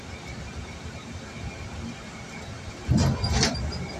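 Steady low road rumble of a car driving on a highway, heard from inside the cabin. About three seconds in, a louder noisy burst lasts just under a second.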